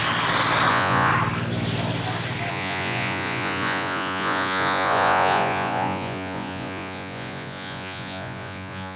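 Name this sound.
bird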